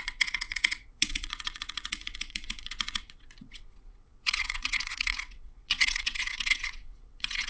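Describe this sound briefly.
Typing on a Plaid 40% keyboard with lubed Novelkeys Cream linear switches and DSA-profile keycaps.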